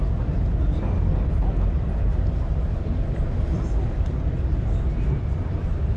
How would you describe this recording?
sitting at the Landwehrkanal, listening to the air, Friday evening. A tourist boat is passing by, sounds from a distance. (SD702, NT1 ORTF)